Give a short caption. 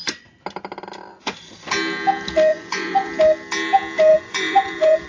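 Mechanical cuckoo clock ticking steadily.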